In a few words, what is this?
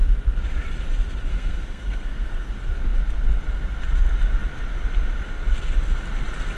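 river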